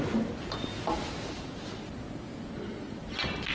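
Snooker shot: two sharp clicks of cue and balls about a third of a second apart near the end, with fainter clicks earlier.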